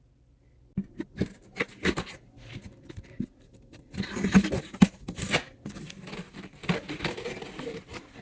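Packing tape being slit and torn open along the top seam of a cardboard shipping box: scattered clicks and scrapes at first, then a longer stretch of rasping tearing about three and a half seconds in.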